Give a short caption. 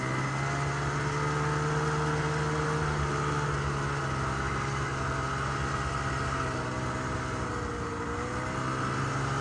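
Snowmobile engine running steadily, its revs rising and falling several times as the throttle changes.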